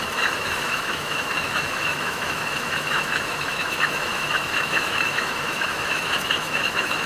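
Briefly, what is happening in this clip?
Bottling-line machinery running steadily: a constant high whine over a faint low hum, with many small irregular clicks and clinks.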